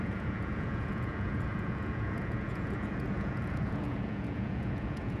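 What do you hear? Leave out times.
Steady road and engine rumble inside a moving car's cabin, with one short click late on.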